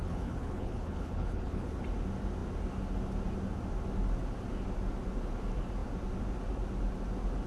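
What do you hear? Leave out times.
Steady low rumble of a car driving on the road: engine and tyre noise.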